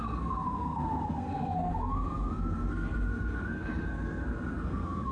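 A siren wailing slowly: one tone falls, rises again about one and a half seconds in, then falls once more, over a low steady rumble.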